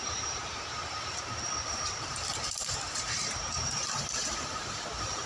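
Forest ambience: a steady hiss with a faint high-pitched drone, broken by a short cluster of sharp cracks and crackles about halfway through.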